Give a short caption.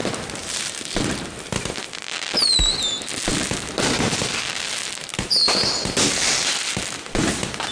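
Fireworks display.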